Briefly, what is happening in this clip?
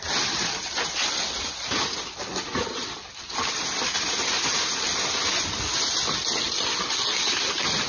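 Dry banana leaves and plant stalks rustling and crackling as they are pushed aside and pulled at by hand.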